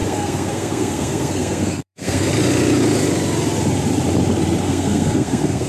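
Street traffic noise with motorcycle engines running at low speed. The sound cuts out completely for a moment about two seconds in, then comes back slightly louder.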